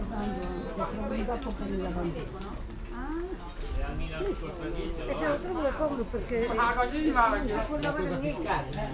alassio, via giovanni batista, weekly market
atmosphere on the weekly market in the morning time
soundmap international: social ambiences/ listen to the people in & outdoor topographic field recordings
25 July 2009